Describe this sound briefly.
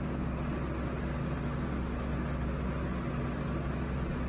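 Steady low hum under an even hiss.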